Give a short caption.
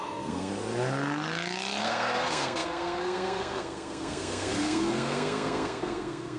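A succession of supercars accelerating hard, among them a Lamborghini Gallardo V10, a Ferrari F12 V12 and a Porsche 911. Each engine climbs in pitch and drops back at the upshifts, one car after another.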